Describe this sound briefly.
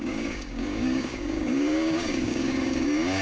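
Dirt bike engine revving up and down as the bike climbs a rocky trail, with clattering from the bike over the stones.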